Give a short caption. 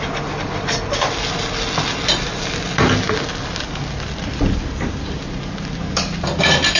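Potato and egg fritter frying in a non-stick pan with a faint steady sizzle. A few sharp clinks and scraping clatters of metal against the pan come through.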